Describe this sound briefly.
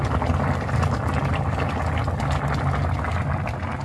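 Thick red cutlassfish stew bubbling at a hard boil in a wide pan.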